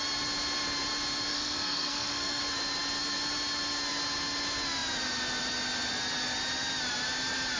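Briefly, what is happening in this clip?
FPV quadcopter's electric motors and propellers giving a steady whine at a held throttle.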